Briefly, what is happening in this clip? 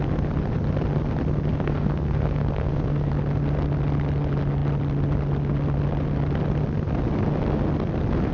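Wind rushing over the onboard camera of a radio-controlled model aircraft in flight, with a steady low hum underneath.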